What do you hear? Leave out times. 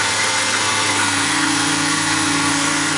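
Wood lathe motor running steadily at about 1500 RPM, a constant hum and whine from the motor and spinning workpiece, with no tool cutting yet.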